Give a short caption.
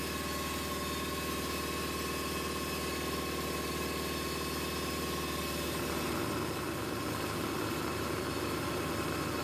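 Volvo MW500 cold planer's diesel engine running.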